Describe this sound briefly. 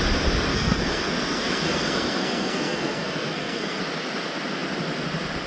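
Small surf washing onto a sandy beach.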